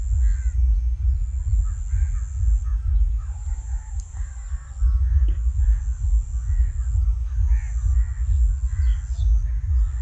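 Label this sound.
bird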